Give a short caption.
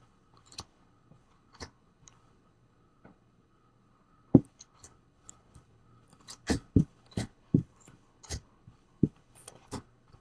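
Tarot cards being drawn one by one from a deck fanned out on a cloth-covered table and laid on a pile.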